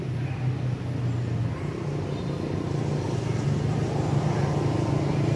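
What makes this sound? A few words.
vehicle engine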